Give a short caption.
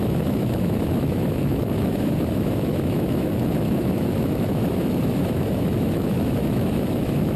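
Steady, loud wind rumble on a camera mounted outside a Porsche 991 Carrera GTS at speed, with the car's flat-six engine and road noise mixed in.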